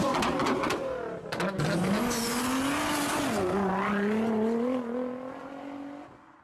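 A car engine revving, its pitch rising and falling over a harsh rush of noise, then fading out about six seconds in.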